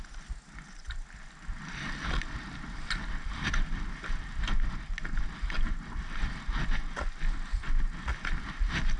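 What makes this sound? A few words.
footsteps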